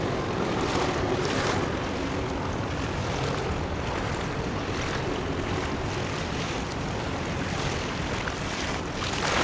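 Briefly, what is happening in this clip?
Wind buffeting the microphone over washing waves, with a few short gusty knocks.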